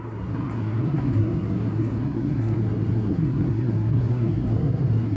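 Vehicle engines in slow city traffic heard from inside a car: a steady hum with one held tone, growing louder about a second in as a motor scooter draws up close alongside.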